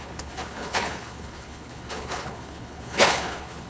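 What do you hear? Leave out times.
Food-prep clatter: about ten irregular sharp clacks and knocks.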